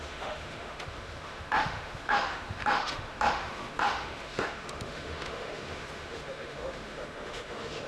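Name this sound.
footsteps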